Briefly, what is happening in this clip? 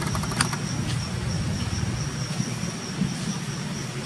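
Insects calling in a steady high-pitched drone at one pitch, over a low hum.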